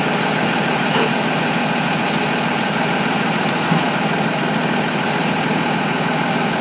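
A steady mechanical hum that does not change.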